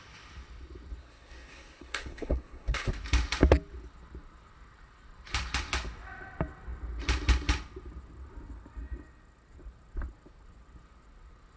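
Airsoft guns firing in short bursts of sharp cracks: a single shot, then three bursts of rapid shots over the next several seconds, with one more lone crack later.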